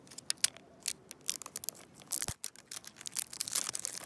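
Cardboard and paper packaging of a toy surprise box being pulled apart and unfolded by hand: faint crackles and clicks, sparse at first and getting busier after about a second and a half.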